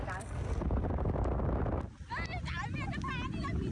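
Loud, steady rushing of a moving vehicle with wind on the microphone. It dips briefly about halfway, after which several high-pitched voices call out with wavering, sliding pitch.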